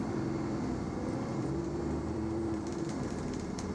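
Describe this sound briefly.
Interior of an Alexander Dennis Enviro400 double-decker bus under way, heard from the lower deck: the engine and drivetrain run and change pitch with the driving.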